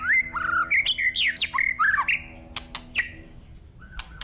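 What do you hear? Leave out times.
White-rumped shama singing.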